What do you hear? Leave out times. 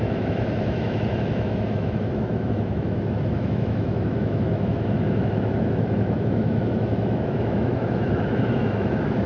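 John Deere 9650 STS combine harvesting corn.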